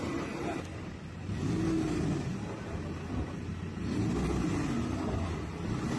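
Pickup truck's engine revving in short rises and falls as it crawls over rutted dirt, with one rev about one and a half seconds in and another about four seconds in.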